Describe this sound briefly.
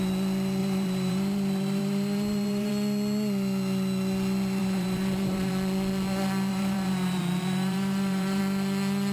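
Quadcopter motors and propellers running steadily, recorded up close by the GoPro mounted on the frame.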